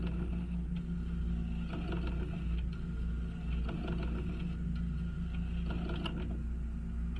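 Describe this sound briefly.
Hermle 451-050H grandfather clock movement running with its chimes removed.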